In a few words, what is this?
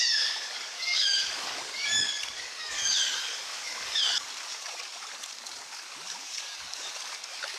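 seabird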